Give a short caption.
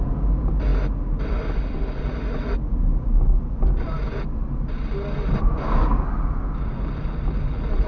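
Car interior recorded by a dashcam while driving.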